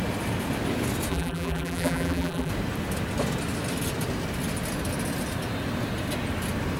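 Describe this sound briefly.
Freight train of empty intermodal well cars rolling past at a crossing: a steady rumble of steel wheels on rail.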